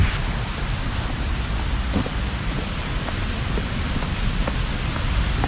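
Wind on the microphone: a strong low buffet in the first half-second, then a steady breezy hiss with a low rumble, and a couple of faint taps.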